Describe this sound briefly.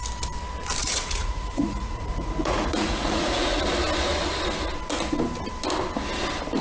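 Baking paper rustling and crinkling as it is handled and laid along knit wool fabric, with a few sharp clicks and taps on the tabletop.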